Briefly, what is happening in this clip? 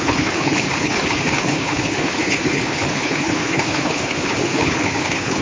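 Heavy rain drumming steadily on a tin roof, with rainwater pouring off the roof edge.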